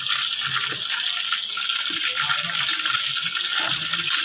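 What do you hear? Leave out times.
Spicy coated fish pieces deep-frying in hot oil in a metal pan, a steady high sizzle as the golden-brown, finished pieces are lifted out with a wire skimmer.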